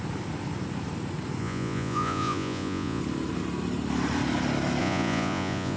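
A motorcycle engine running steadily in the background, a low even hum. About two seconds in there is a single short chirp.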